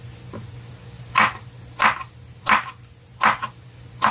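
Kitchen knife slicing eggplant on a wooden cutting board: five sharp knocks of the blade striking the board, about one every 0.7 s, beginning about one and a half seconds in.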